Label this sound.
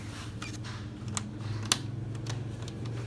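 rumble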